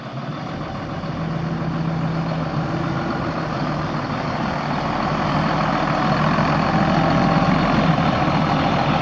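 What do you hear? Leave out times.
Cummins ISM 10.8-litre inline-six turbo diesel of a Blue Bird LTC-40 coach bus running steadily.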